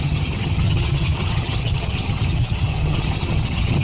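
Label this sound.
wind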